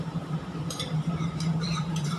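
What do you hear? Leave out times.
A large stainless pot of sauce bubbling at the boil over a steady low hum, with a few light clinks of a spoon in a small metal bowl of starch slurry.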